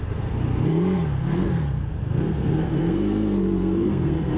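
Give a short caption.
Adly Hurricane 500 quad's engine under way, its pitch rising and falling again and again as the throttle is opened and eased off.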